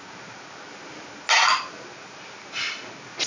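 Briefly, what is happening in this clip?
Metal spoon clinking against the rim of a glass clip-top jar while scooping thick cashew cream.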